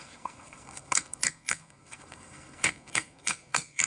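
Hammer tapping a steel Wedge-Loc wedge and collar down onto a steel T-post, sharp metallic strikes driving the wedge in to lock the corner brace collar tight. Three taps about a second in, then a quicker run of about five near the end.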